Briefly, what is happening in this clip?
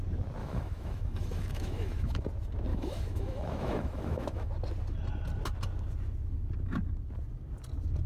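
Gusty wind buffeting the microphone, a low rumble that rises and falls.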